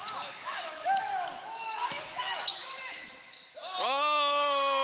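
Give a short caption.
A basketball bouncing on a hard gym floor, with voices talking and calling out in a large echoing hall.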